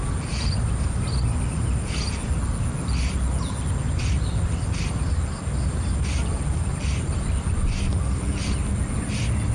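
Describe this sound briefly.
Outdoor wildlife chorus.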